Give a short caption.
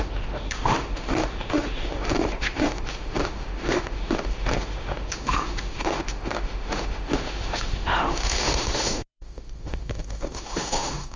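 Rapid, dense crunching as pomegranate seeds are chewed.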